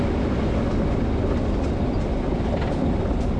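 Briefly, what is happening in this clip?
Vehicle driving steadily on a forest road: continuous tyre and engine rumble with faint scattered ticks and rattles.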